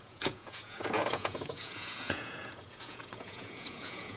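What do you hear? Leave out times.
Small clicks and rattles of a plastic wiring connector being worked off a variable valve timing solenoid.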